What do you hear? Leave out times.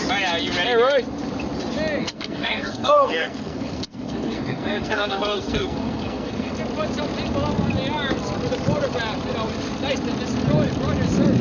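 Scattered voices calling out, with wavering drawn-out shouts, over a steady low hum and outdoor noise.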